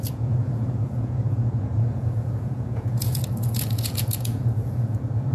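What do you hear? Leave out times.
Dry meringue cookies being handled on a parchment-lined baking tray.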